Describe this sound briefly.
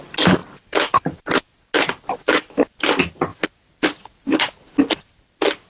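Chunks of eating chalk being bitten and chewed.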